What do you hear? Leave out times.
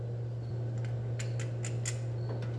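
A steady low electrical hum.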